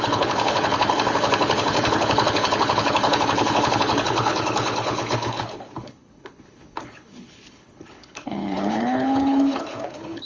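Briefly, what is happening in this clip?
Singer Modern Quilter electric sewing machine running at a steady speed, stitching around the edge through fabric and thick layers of batting.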